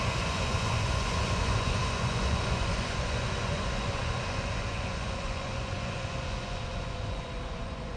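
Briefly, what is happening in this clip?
Boeing 767-300's jet engines running as it taxis past.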